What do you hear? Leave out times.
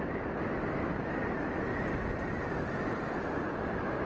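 Aprilia SXR 160 scooter's single-cylinder engine running at road speed under a loud rush of wind on the microphone.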